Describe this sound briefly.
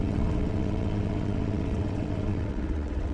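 1986 Chevy Suburban's 454 big-block V8 running through 3-inch dual exhaust with Flo-Shine mufflers, heard from inside the cab under way.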